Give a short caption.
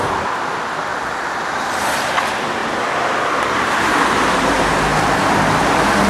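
City street traffic.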